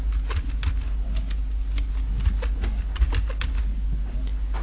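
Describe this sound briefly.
Computer keyboard being typed on: a run of quick, irregular key clicks, over a steady low hum.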